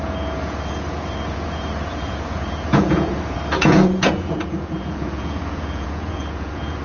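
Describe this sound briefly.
John Deere 345G excavator's diesel engine running steadily.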